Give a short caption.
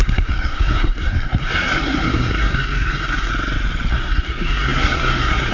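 Enduro dirt bike's engine running under the rider, the revs rising and falling continuously as the throttle is worked over rough trail.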